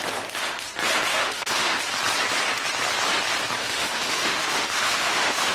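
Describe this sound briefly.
A long string of firecrackers going off in a continuous dense crackle of rapid bangs, with only brief lulls.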